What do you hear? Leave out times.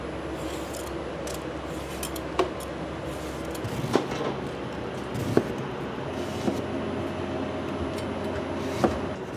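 Light clinks and knocks of kitchenware.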